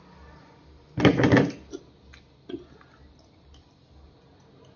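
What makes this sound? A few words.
eating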